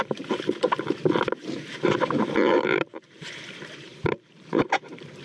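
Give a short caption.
Water splashing and sloshing around an action camera mounted on a handheld foil wing, with many irregular sharp knocks and splats as water hits the camera housing.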